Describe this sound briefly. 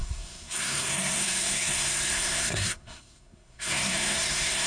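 Cordless drill with a long twist bit boring a row of closely spaced holes through a wooden board to rough out slots.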